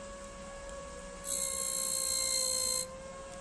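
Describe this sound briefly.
AVC B6015807MY 60 mm sleeve-bearing cooling fan from a Sony PS2, running with a steady whine.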